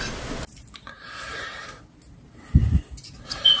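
Printed PETG parts being rubbed and scraped off a glass build plate, stopping abruptly under a second in. Then low room tone with one short low thump near three seconds in.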